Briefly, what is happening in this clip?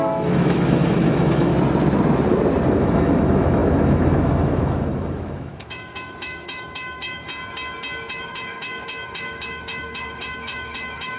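A diesel locomotive passes close by with a loud, even rumble of engine and wheels. After a cut, Wilmington & Western No. 58, a 0-6-0 steam locomotive, approaches working steam.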